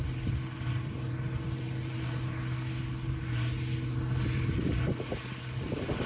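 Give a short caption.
International 5488 tractor's 466 cubic inch turbocharged six-cylinder diesel running steadily under load while pulling a New Holland BB940 big square baler through straw, mixed with the baler's mechanical clatter.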